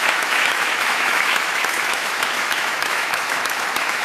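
Audience applauding, many hands clapping, gradually dying down.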